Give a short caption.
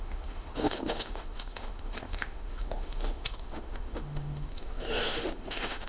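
Close-miked eating of lemon-marinated shrimp.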